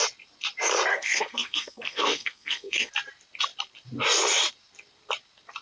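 A person slurping instant noodles and chewing them with the mouth open: a long slurp at the start and another about four seconds in, with quick chewing smacks and clicks in between.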